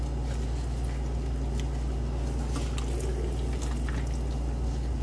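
Gloved hands squishing and rubbing raw chicken skin as butter is worked underneath it, with a few faint wet ticks, over a steady low hum.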